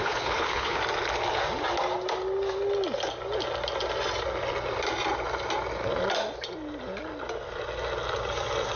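Food frying in hot oil in a pan: a steady, dense sizzle with scattered crackles.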